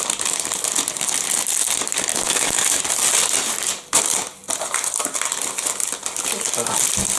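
Clear plastic bag crinkling and rustling as hands work a camera mount out of it, with a short lull about halfway through.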